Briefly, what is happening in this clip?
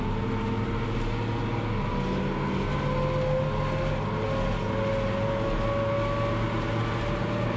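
New Holland TM165 tractor running under load, pulling a full silage trailer on the road, heard from inside the cab. It runs steadily, with a whine that climbs slowly in pitch as the tractor gathers speed.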